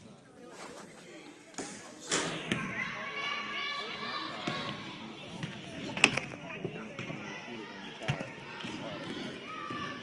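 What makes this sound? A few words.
basketball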